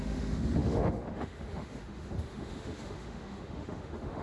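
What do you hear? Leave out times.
Diesel tractor engines at a silage clamp: a low rumble.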